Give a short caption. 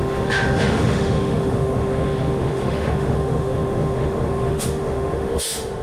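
Freight train of covered hopper cars moving slowly and coming to a stop, with a steady rumble and an even tone underneath.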